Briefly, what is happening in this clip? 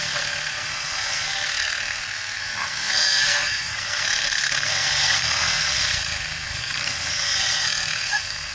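Quad bike (ATV) engine running as it rides over rough grass, its sound rising and falling with the throttle.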